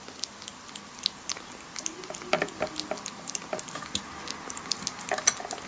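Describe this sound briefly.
Kitten licking runny raw egg yolk off a ceramic dish: a long run of small wet tongue clicks and lapping sounds.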